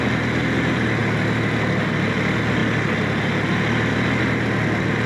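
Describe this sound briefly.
A Sonalika DI-50 RX tractor's diesel engine running steadily as the tractor is driven over wet ground, heard close up from the driver's seat.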